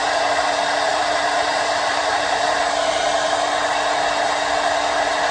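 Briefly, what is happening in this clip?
Handheld hot-air blower running steadily: a rush of air over a constant motor hum, heating a stick-on dash emblem to soften its adhesive so it can be peeled off.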